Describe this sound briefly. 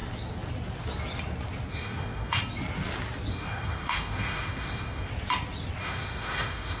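Plastic locking tabs of an IKEA 365+ lid snapping shut onto a glass jar.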